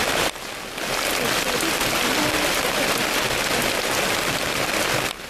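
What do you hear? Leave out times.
Steady rain falling, an even hiss with scattered drop ticks.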